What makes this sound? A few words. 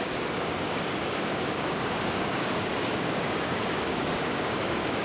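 ocean surf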